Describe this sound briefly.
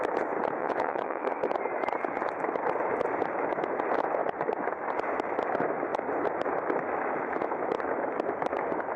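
Many fireworks and firecrackers going off at once: a dense, continuous din of distant bangs with countless sharp cracks and pops on top.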